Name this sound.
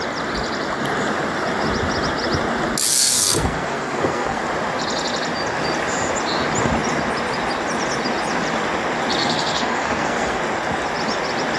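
river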